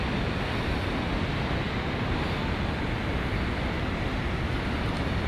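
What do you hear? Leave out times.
Steady rush of ocean surf breaking on the rocks, mixed with wind buffeting the microphone.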